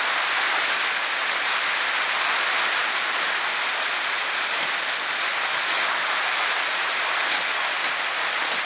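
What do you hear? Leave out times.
Steady hiss of a bicycle rolling along an asphalt path, tyre and wind noise heard from a bike-mounted camera.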